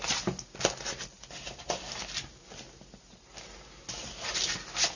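Glossy printed paper sheets being handled and moved over a cutting mat: faint rustling and sliding with a few soft taps, a little louder near the start and again about four and a half seconds in.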